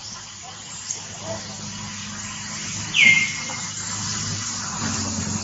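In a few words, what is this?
bird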